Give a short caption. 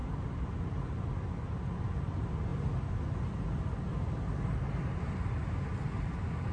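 Interior noise of a 2001 Nissan Maxima GLE cruising at freeway speed.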